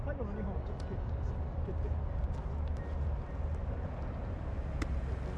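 Steady low outdoor rumble with faint, distant voices now and then, and two sharp taps, the second louder, about half a second in and near the end.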